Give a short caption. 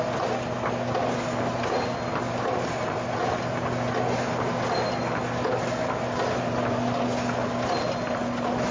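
Egg carton labelling machine running: a steady hum under rapid, regular clicking and clacking of its carton-handling mechanism.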